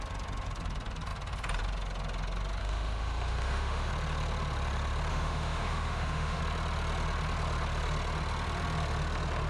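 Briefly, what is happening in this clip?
Combine harvester's diesel engine running steadily.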